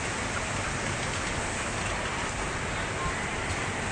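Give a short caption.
Steady mechanical din of a garment factory sewing floor: many industrial sewing machines running together, blending into an even hiss and hum.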